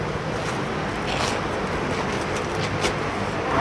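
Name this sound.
traffic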